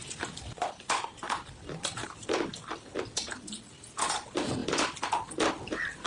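Close-miked crunching of a slate pencil being bitten and chewed: many sharp, irregular crunches and crackles, with a short lull a little past halfway.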